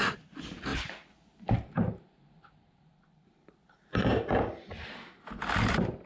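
Short scrapes and knocks of a combination wrench-screwdriver working the chain tensioning screw on a Ryobi 14-inch chainsaw. After a pause in the middle, more scraping follows as the chain is pulled along the bar to check its tension.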